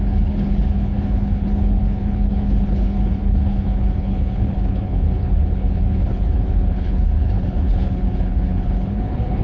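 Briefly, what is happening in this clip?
Scania Irizar i4 coach's engine pulling at road speed, heard from inside the cabin: a steady engine note over a deep rumble from the road.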